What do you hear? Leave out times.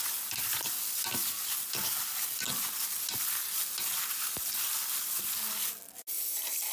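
Gloved hand mixing seasoned raw chicken tenders in a metal bowl: wet squishing with many sharp clicks and knocks against the bowl.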